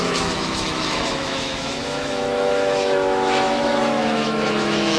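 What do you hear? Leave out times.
Large-scale RC F4U Corsair's Moki radial engine running in flight, its pitch rising and falling each time it passes, several times.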